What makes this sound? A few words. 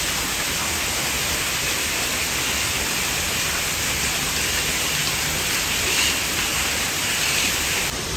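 ambient noise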